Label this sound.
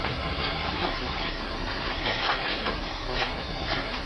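clicks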